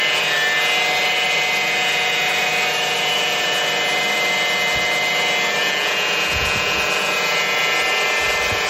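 Steady mechanical hum carrying several steady tones, with a few soft low knocks about five seconds in, a cluster a little later, and one more near the end.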